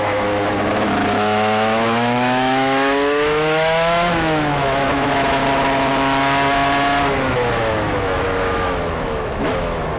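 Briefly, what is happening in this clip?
KTM EXC 125's two-stroke single-cylinder engine under hard acceleration, its pitch climbing through each gear and dropping back at every upshift. Wind rushes over the helmet-mounted microphone.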